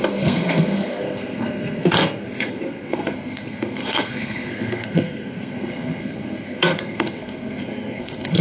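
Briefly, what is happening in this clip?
Irregular sharp clicks and taps of fingers and fingernails on the plastic body of a small dash cam as its protective screen film is picked at to peel it off.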